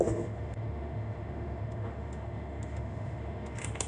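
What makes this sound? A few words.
plastic packet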